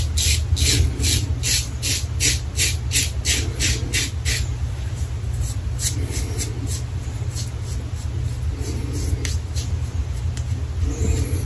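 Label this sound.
razor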